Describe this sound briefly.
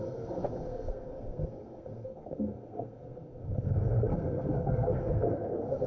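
Scuba breathing heard underwater.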